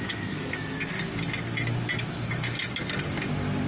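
Scattered metallic clicks and clinks of hand tools being handled on metal, with a sharp click about three seconds in, over a steady low hum.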